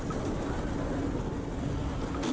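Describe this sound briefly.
Small hard wheels of a flatbed hand trolley rolling steadily over a hard floor, with glass beer bottles rattling in a plastic crate on it.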